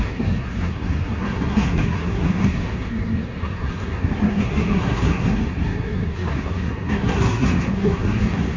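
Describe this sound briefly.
Loaded trash-train freight cars rolling past at close range: steady noise of steel wheels running over the rails, heaviest in the low end.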